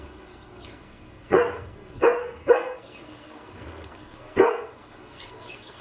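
A dog barks four times in short, sharp barks while wrestling in play with another dog. Three barks come in quick succession, and a fourth follows about two seconds later.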